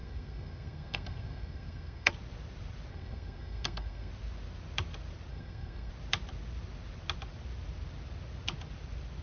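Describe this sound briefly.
Slow, scattered key presses on an aged Esprit 125C terminal keyboard, about a dozen single clicks at irregular intervals as a login is typed. A faint steady low hum runs underneath.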